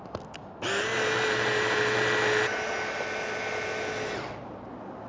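Kenwood hand-blender motor unit on its mini chopper bowl blending herb paste and olive oil into a smooth emulsified sauce. A few light clicks as it is set in place, then the motor whirs for about three and a half seconds, easing slightly partway through, and winds down.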